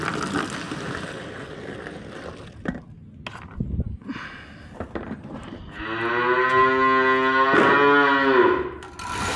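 Water pours from an electric kettle into a plastic bucket at the start. About five and a half seconds in, a cow moos once, a long call of about three seconds and the loudest sound here. Just before the end a steady machine hum starts: the vacuum pump of a bucket milking machine running.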